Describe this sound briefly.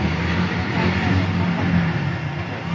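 A small engine running steadily with an even low hum.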